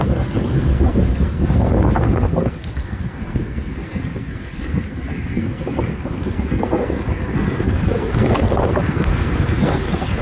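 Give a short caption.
Wind buffeting the microphone of a moving e-bike: a low, rushing noise that swells and drops in irregular gusts.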